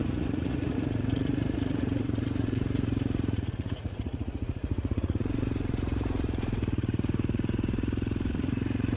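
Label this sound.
ATV engine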